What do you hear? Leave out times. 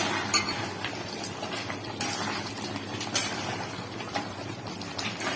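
Metal spatula stirring and turning chicken pieces in thick masala in a metal kadai, scraping and clinking against the pan over a steady sizzle of the frying. A few sharper clinks stand out.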